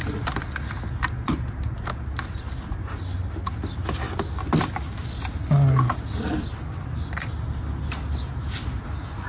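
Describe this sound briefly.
Scattered sharp clicks and small metallic rattles of a wire connection being fitted at the car battery's ground terminal.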